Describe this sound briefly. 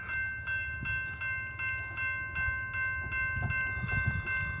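Railroad crossing warning bell ringing steadily with rapid, evenly repeated strokes while the gates are down.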